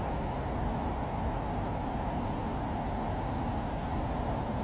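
Steady noise inside a car's cabin as it drives along a flooded road, with water under the tyres and the sound of the car on the move.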